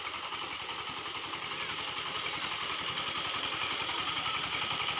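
SIFANG power tiller's single-cylinder diesel engine running steadily with a rapid, even chugging beat while its blades churn through the flooded paddy mud. It grows louder as the machine comes closer.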